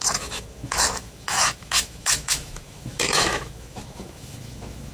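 Chopped green and red chili peppers being scraped and dropped onto a bowl of sliced onions, tomatoes and mango: a quick run of short scraping, rustling sounds, the longest just after three seconds in.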